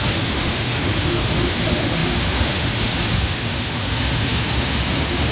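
Water falling in a continuous curtain from the rim of the umbrella fountain's canopy and splashing onto the stone paving below: a steady, dense rush.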